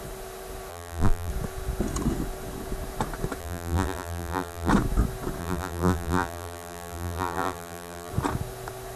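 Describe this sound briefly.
Philips 922 vacuum tube radio running: a steady hum and a mid-pitched tone from the set.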